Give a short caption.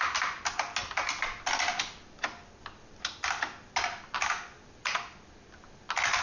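Typing on a computer keyboard: several runs of rapid keystrokes with pauses and single key taps in between.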